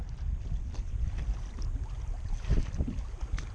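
Wind rumbling on the microphone and choppy sea water lapping against a kayak's hull, with a couple of light clicks.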